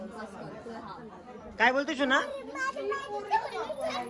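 Voices talking: a young child's high-pitched voice about two seconds in, among other chatter.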